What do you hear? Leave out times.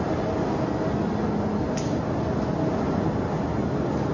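Steady rumbling drone of a car ferry's engines and machinery while underway.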